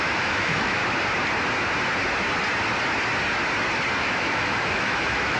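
Steady hiss of noise that does not change, with no distinct knocks, voices or other events in it.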